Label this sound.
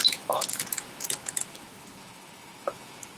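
handling noise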